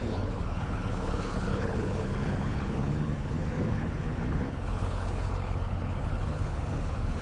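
Motorcycles riding past one after another, their engine notes rising and falling in pitch as each goes by, over a steady low rumble.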